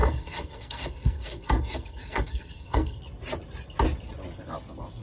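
A knife chopping meat into chunks on a cutting board: sharp chops a little over a second apart, with lighter knocks in between.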